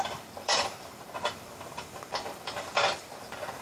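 Russian dwarf hamster eating and handling food inside a clear plastic tunnel: a few faint, irregular clicks.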